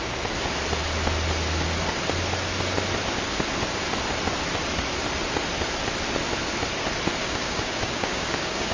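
Steady hiss of background recording noise, with faint ticks a few times a second and a brief low hum near the start.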